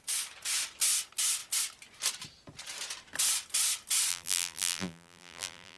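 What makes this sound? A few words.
aluminium foil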